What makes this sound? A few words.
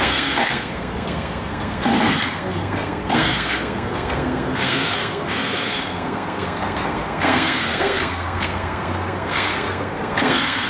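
cordless drill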